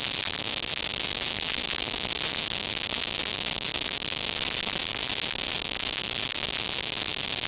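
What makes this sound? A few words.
hiss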